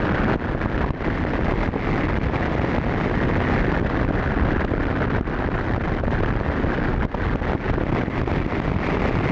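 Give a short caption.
Steady wind noise buffeting a microphone mounted outside a Ford Fiesta as it drives along a snow-covered road, with the car's road noise underneath.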